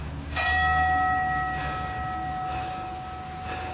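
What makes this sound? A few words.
bell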